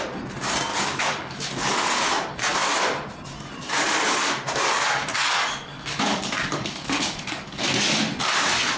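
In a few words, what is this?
trowel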